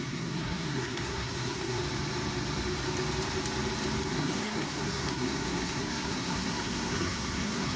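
Planetary stand mixer running steadily, its motor humming as the dough hook kneads a wet, 100%-hydration sourdough starter in a stainless steel bowl. The hum shifts slightly in pitch about a second in.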